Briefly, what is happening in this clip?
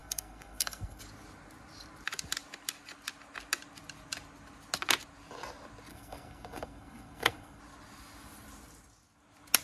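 Plastic one-handed bar clamps being handled: their ratchet triggers clicking as they are squeezed and released, and clamp bodies and pine strips tapping and knocking on a wooden tabletop. Scattered sharp clicks and taps at an uneven pace.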